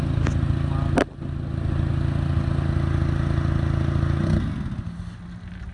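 Honda Civic's four-cylinder engine idling with a catless aftermarket header, a steady loud drone. A sharp click comes about a second in, and the drone falls much quieter near the end.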